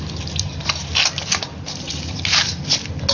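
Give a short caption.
Hands kneading soft rice-flour dough mixed with grated cucumber and onion in a steel plate: faint squishing and pressing.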